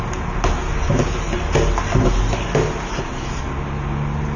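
Metal ladle stirring thick soup in a stainless steel pot, knocking against the pot's side about every half second for the first few seconds, over a faint steady low hum.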